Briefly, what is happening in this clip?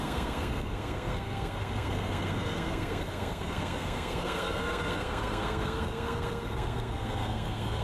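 Motorcycle engine heard from the rider's helmet camera under a steady rush of wind.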